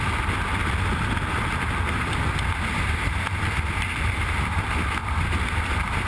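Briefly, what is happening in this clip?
Steady, loud rush of freefall wind blasting across a skydiver's camera microphone.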